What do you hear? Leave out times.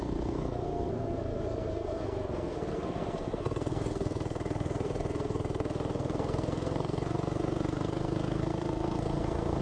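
FRP mini bike's 99cc four-stroke OHV single-cylinder engine running while being ridden.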